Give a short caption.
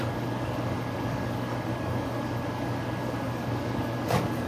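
Steady low hum of a kitchen appliance.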